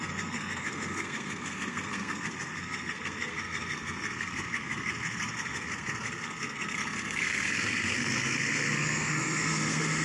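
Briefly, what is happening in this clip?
Caterpillar 12F motor grader's diesel engine running steadily as the grader works.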